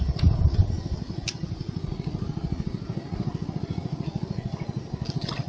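A small engine running steadily, a low throb pulsing several times a second, with a few faint clicks over it.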